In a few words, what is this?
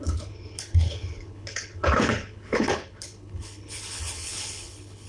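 food processor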